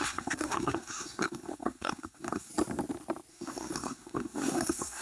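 A phone being handled and set into its mount, close to its microphone: irregular knocks, clicks and rubbing for about five seconds, then it goes much quieter.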